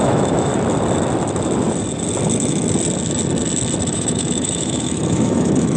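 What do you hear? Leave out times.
Wind buffeting the phone's microphone while riding along a road.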